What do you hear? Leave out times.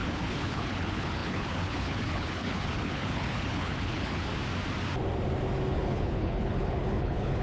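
Zenith CH 750 Cruzer light aircraft in flight.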